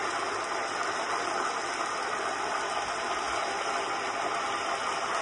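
Steady crackling hiss of food cooking in a pot and pan on a gas stove, unchanging throughout.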